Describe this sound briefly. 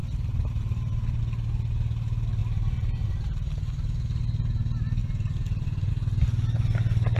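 Outrigger bangka boat's engine running steadily with a low drone, and wind rushing over the microphone as the boat moves.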